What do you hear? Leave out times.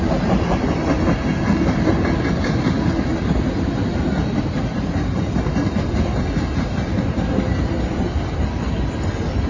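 Loaded flatcars of a freight train rolling past close by, their steel wheels rumbling and clattering steadily on the rails.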